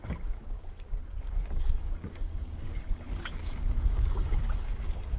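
Steady low rumble of wind buffeting the microphone on an open boat on the river, with a faint hum underneath.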